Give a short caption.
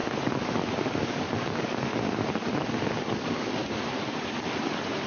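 Steady rush of a small rain-swollen stream running over rocks and a little cascade, mixed with heavy rain falling.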